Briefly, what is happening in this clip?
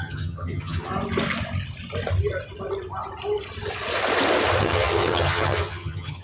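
Small sea waves washing and splashing over shoreline rocks, surging and ebbing.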